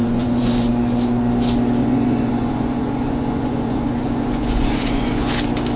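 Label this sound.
hum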